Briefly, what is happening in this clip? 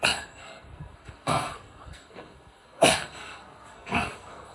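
A man breathing hard and forcefully while he strains through band-assisted planche push-ups.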